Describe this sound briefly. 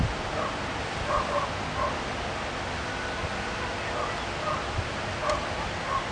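Open-air rural ambience.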